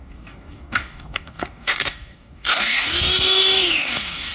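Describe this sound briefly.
Power drill driving a long Torx T30 extension bit to unscrew the reservoir bracket bolts on a Mercedes M273 engine. It makes four runs of a steady motor whine, each spinning up and winding down.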